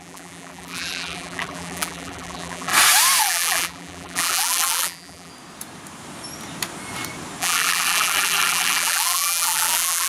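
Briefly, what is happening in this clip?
Makita 40V top-handle battery chainsaw plunge-cutting into a small tree trunk. It cuts in three short bursts, its motor whine falling away as it stops between them.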